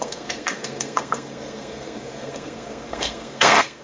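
A quick run of small, hard clicks in the first second and a half, then a short, loud rustle near the end, from ingredient containers being handled at the stove.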